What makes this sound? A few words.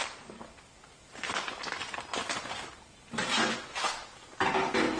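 wood chips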